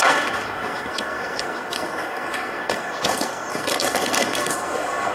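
A sharp knock about a quarter second in, then footsteps and scattered clicks on a hard floor.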